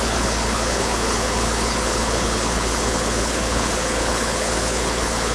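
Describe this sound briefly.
Trackless MT7 articulating sidewalk tractor's diesel engine running steadily while its power angle sweeper's rotary brush turns on the pavement, under a steady hiss.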